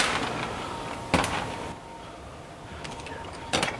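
Three faint knocks and clinks of steel being handled: a short bar of rebar lifted out of a cast-iron bench vise and a cordless compact band saw set down on a steel-topped workbench. The knocks come just after the start, about a second in, and near the end.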